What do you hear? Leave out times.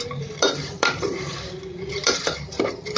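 Black spatula stirring raw basmati rice and fried vegetables in a pressure cooker, with irregular scrapes and knocks against the pot's sides and rim.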